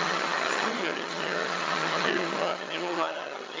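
Air handler running: a steady rush of moving air with a constant low hum underneath, loud enough to muddy the speech recorded over it.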